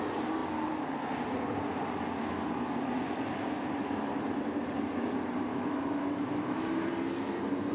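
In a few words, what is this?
race truck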